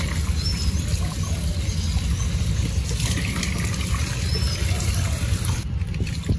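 Tap water running from a hose into a plastic bucket, splashing as leafy greens are rinsed and swished in it by hand.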